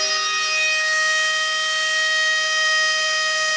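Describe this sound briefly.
Small brushless spindle motor (Turnigy P2627L 4200kv, 12 V) whining steadily while it mills a spiral trace into copper-clad circuit board, together with a vacuum cleaner drawing off the milling dust: several held tones over a steady hiss.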